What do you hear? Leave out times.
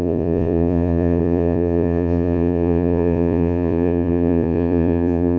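Seoul Metro 4000 series electric train heard from on board, running with steady loud wheel and track noise.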